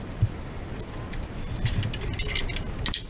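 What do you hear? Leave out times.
Metal climbing hardware, carabiners and rope-access devices, clinking and clicking in scattered small ticks.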